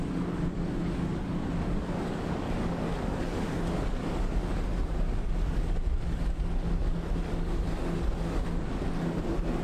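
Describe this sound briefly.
Surf breaking and wind on the microphone, over the steady low drone of a fishing boat's engine pushing through rough water.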